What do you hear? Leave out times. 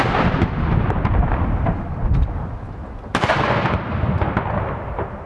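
Ceremonial field guns of a nineteen-gun salute firing.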